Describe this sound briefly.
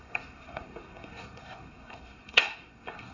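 Hard plastic pieces of a hamster sand-bath container clicking and knocking together as they are handled.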